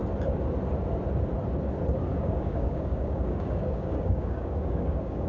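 Steady low rumble of a semi-truck's diesel engine and road noise, heard inside the cab while driving.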